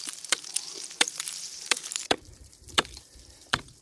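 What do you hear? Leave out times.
Snow being scraped off lake ice in about seven shovel strokes.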